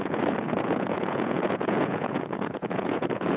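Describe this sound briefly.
Car driving at speed: a steady rush of wind and road noise that swells and eases a little.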